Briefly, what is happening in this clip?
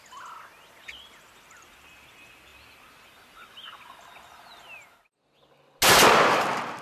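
Outdoor spring field ambience with songbirds chirping and trilling faintly.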